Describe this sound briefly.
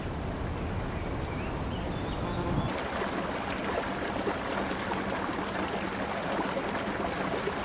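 Birds chirping over a steady outdoor rush with a low rumble.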